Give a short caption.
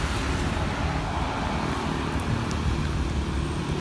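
Steady low rumble of city traffic, with wind buffeting the microphone.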